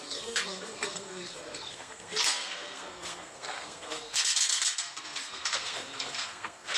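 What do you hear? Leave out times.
Birds chirping over and over in the background, short quick calls that fall in pitch.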